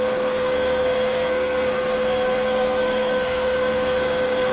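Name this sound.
electrical hum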